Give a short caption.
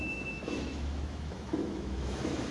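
Footsteps on the stone floor of a metro station entrance passage.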